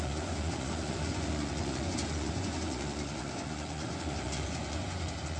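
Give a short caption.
A John Deere tractor-powered Standard TSC-513 combine harvester runs steadily while cutting and threshing ripe paddy: a continuous, loud engine and machinery drone.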